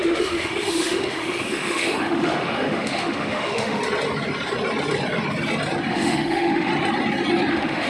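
Engine of road-building machinery running steadily, with an even low hum.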